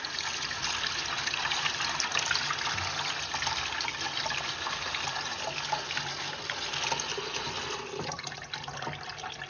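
Kitchen faucet running into a stainless steel sink and over a pan in the basin, with a hand rinsing under the stream; a steady rush of water.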